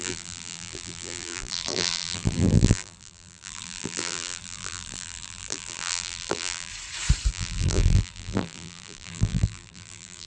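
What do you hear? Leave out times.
Chicken pieces stir-fried with lemongrass sizzling in a metal wok, a spatula stirring and scraping against the pan in quick clicks.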